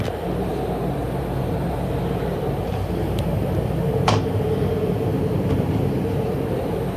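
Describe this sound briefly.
Steady hum of a Metro-North M8 electric railcar heard inside its small restroom.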